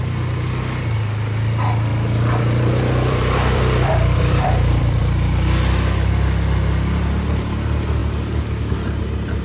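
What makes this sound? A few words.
ATV engine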